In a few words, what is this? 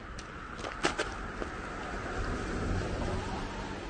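car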